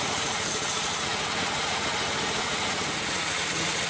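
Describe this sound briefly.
Band sawmill cutting lengthwise through a trembesi (rain tree) log: the machine runs with a loud, steady whir and hiss as the blade rips the wood.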